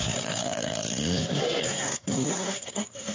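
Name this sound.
fart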